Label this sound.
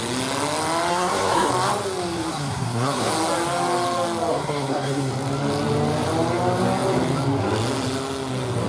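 truck engine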